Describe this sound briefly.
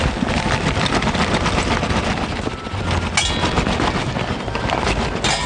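Hardwood lump charcoal and a firelighter burning in a charcoal burner, crackling and popping irregularly as the charcoal catches.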